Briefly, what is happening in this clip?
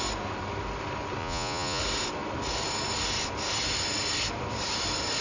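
A multi-wheel cabochon grinding machine runs with a steady hum while an agate stone is pressed against its wet spinning wheels over and over.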